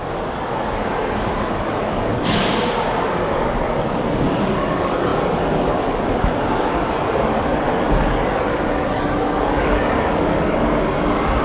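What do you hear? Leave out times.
Busy indoor ambience of a large, echoing museum hall.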